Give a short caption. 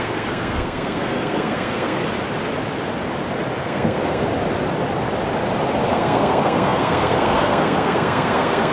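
Ocean surf.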